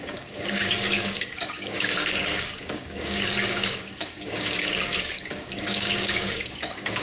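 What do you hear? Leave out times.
2001 Simpson Esprit 550 washer agitating a full load in water.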